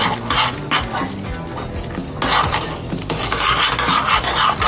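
Metal spoon stirring and scraping thick cornmeal dough in a stainless steel pot, in repeated uneven strokes, as the cornmeal is worked into the hot salted water until it thickens.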